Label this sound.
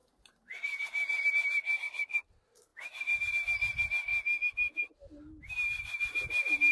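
whistle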